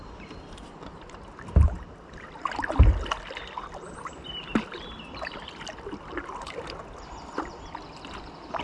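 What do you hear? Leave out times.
Kayak paddling: a double-bladed paddle dips into calm water with irregular splashes and drips.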